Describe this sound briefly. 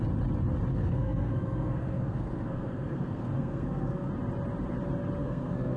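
A car's engine and tyre noise heard from inside the cabin while driving on a paved road: a steady hum whose engine tone drifts slowly up and down in pitch.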